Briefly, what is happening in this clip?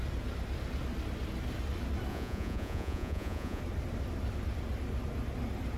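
G8 diesel locomotive's engine running as it moves its train off along the platform.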